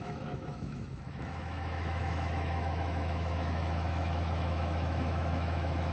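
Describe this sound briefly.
Tractor engine running at a steady speed, driving PTO-powered farm machinery.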